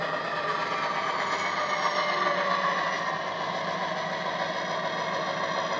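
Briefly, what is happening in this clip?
Model Class 57 diesel locomotive's ESU sound decoder playing a diesel engine sound through an EM1 speaker as the locomotive runs. The engine note falls gradually in pitch.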